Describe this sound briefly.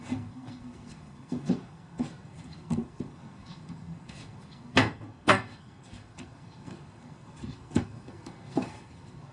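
Plywood panels knocking and rubbing as a glued-up tool chest carcass is handled and its panels are pushed into place: scattered wooden knocks and taps.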